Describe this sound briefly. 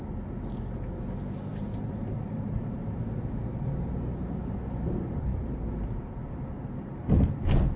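Car driving slowly, heard from inside the cabin: steady low engine and road rumble.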